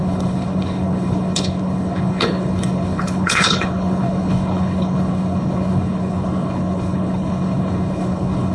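Measuring spoons clinking and clattering as they are picked up off a kitchen counter: a couple of light clicks, then a short clatter about three and a half seconds in. A steady low hum runs underneath.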